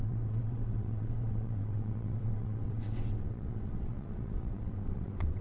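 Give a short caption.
Car cabin interior while driving at expressway speed.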